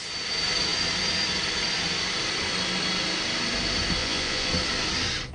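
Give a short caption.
Cordless power tool cutting into a sheet-metal HVAC return duct.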